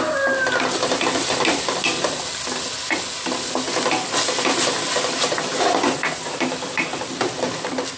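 Wooden spatula stirring onion and tomato-puree masala in a kadai, with many short clicks and knocks against the pan over a steady frying sizzle.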